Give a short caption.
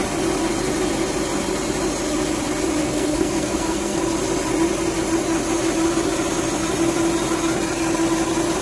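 Portable band sawmill running steadily, its band blade cutting lengthwise through a log, with a constant hum.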